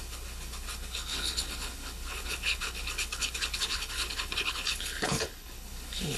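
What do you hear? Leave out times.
Paper and cardstock rustling and scraping as green cardstock lining is pressed into a paper gift box.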